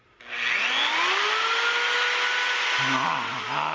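Electric drill with a large twist bit spinning up: a motor whine that rises in pitch for about a second, then runs steady. About three seconds in, a man's wordless voice joins over it.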